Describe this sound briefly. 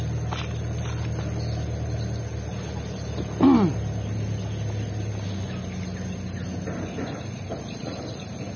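Steady high-pitched drone of insects in riverside forest over a low hum.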